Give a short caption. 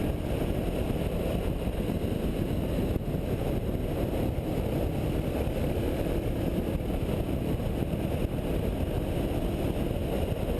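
Suzuki DR650's single-cylinder four-stroke engine running at road speed, heard under heavy wind rush on the bike-mounted microphone.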